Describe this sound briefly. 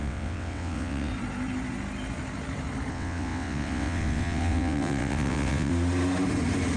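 A 1975 Kawasaki Z1 900's air-cooled inline-four engine on a ride. It revs with its pitch falling and rising.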